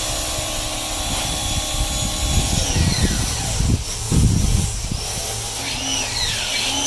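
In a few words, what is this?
motor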